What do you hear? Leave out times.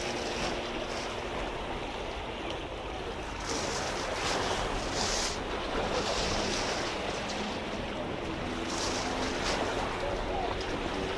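Small sea waves washing and splashing against jetty rocks.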